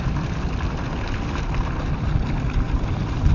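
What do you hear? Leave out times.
Outdoor ambience.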